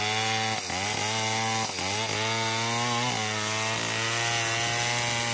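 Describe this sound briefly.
Stihl chainsaw with a 36-inch bar cutting coconut-palm lumber.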